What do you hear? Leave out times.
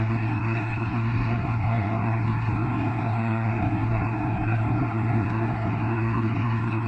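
Snapper Pro SS100 36-inch stand-on mower running steadily while mowing: a constant engine drone with a steady high whine over it.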